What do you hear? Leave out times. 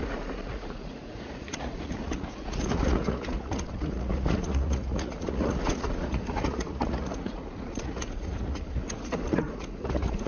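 Mountain bike descending a rough, dusty trail: tyres rolling over dirt and rocks, with frequent clicks and rattles from the bike being bumped about, and wind buffeting the microphone. The sound starts abruptly at a cut.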